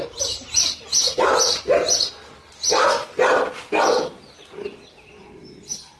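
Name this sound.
dog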